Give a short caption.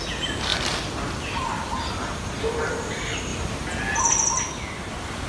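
Tropical forest birds calling: many short overlapping chirps and whistled notes.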